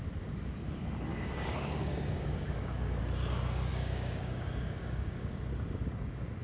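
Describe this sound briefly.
A motor vehicle passing at a distance.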